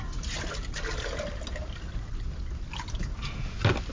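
Water trickling and splashing, with a sharp knock about three and a half seconds in.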